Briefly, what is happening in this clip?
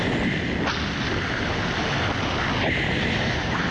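Jet ski running at speed: a steady engine drone with a high whine that comes and goes, over the rush of water and wind.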